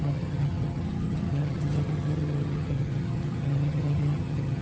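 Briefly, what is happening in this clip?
Polaris General side-by-side's engine running steadily under way on a dirt trail, heard from the cab, its pitch rising and falling with the throttle. A few brief knocks come from the rough ride.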